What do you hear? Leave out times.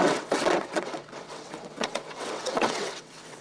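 Hollow plastic goose decoys being handled and set down, with footsteps in dry stubble.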